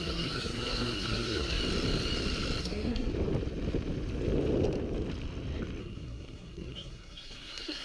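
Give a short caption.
Wind buffeting the microphone and knobby tyres rumbling over a dirt track on a moving electric bike.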